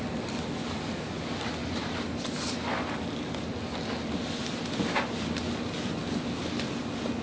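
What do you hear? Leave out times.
Steady background hum and hiss, with a few faint short rustles or clicks.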